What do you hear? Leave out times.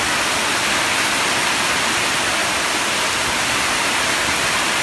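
Steady rain falling.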